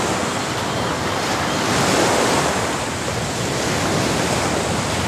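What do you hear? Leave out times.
Sea waves washing onto a beach.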